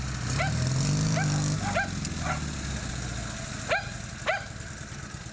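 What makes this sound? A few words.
dog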